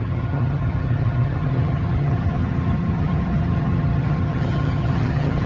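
Approaching CSX freight train's lead diesel locomotive: a deep, steady engine rumble with a few steady tones on top, growing gradually louder as it nears.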